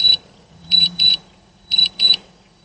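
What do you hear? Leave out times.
DJI Phantom 3 return-to-home alert.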